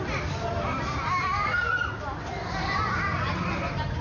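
A young child's high-pitched voice calling out twice, about a second in and again near the end, over background talk of people.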